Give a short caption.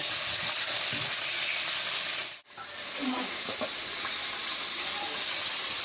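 Fish pieces sizzling as they fry in hot oil in a metal kadai, with a few sharp knocks of a metal spatula against the pan.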